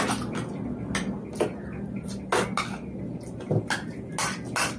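Tableware clinking: a fork and ceramic bowls and plates tapping and knocking on a table as noodles are served, about seven separate sharp clicks spread out, the loudest two near the end.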